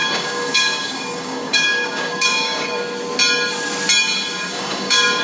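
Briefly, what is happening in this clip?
Lima Shay geared steam locomotive rolling slowly past.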